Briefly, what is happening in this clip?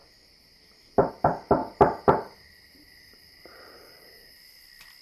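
Crickets chirping steadily in the background.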